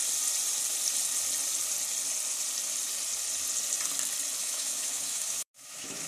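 Onion-tomato masala sizzling steadily in oil in a pot. Near the end the sound breaks off for a moment, then a wooden spoon stirs it.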